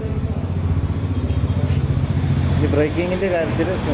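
Royal Enfield Bullet 350's single-cylinder engine idling steadily.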